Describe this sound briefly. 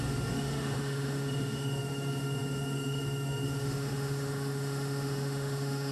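Hot air rework gun blowing steadily, a constant low hum with a light hiss, heating the new charging jack's solder joints from below.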